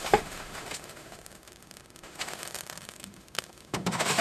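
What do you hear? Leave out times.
Hot charcoal briquettes tipped from a metal chimney starter onto a cast-iron Dutch oven lid: irregular clinking, rattling and crunching of coals in several bursts.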